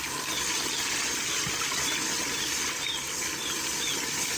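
Water pumped up a PVC pipe gushing out and splashing down into a plastic filter drum, a steady rush. The float switch has just started the pump to refill the filter.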